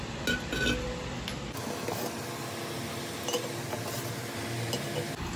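Aluminium drink cans clinking against each other and knocking down on a wooden desk as they are taken out of a cardboard box. A few light knocks fall in the first second and a half, with fainter ticks later.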